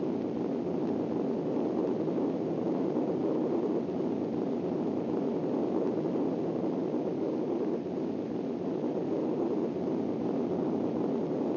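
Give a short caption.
Steady rushing wind noise, a dull, even rumble with no rise or fall, laid on as the sound of a tornado.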